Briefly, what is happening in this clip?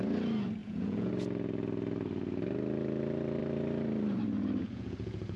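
ATV engine revving: two short throttle bursts.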